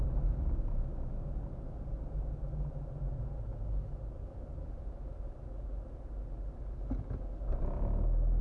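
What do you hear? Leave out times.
Low rumble of a car driving, heard from inside its cabin.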